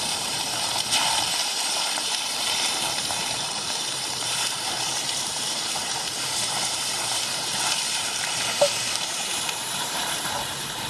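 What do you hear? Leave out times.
Pieces of frog frying in hot oil in a pan over a wood fire.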